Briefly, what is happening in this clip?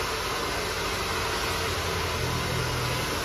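Hand-held hair dryer blowing steadily while a barber dries and styles hair.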